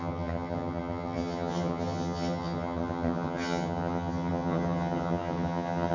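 Class 37 diesel-electric locomotive 37215's English Electric V12 engine running as the loco moves slowly along the platform, growing steadily louder as it nears. A few brief high-pitched squeals come through about one and a half and three and a half seconds in.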